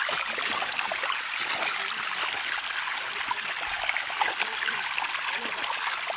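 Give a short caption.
Shallow creek water running and trickling over rocks in a steady rushing hiss, with small splashy crackles.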